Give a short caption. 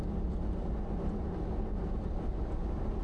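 Toyota Land Cruiser Troopy driving at steady speed, its engine and road noise making an even low rumble.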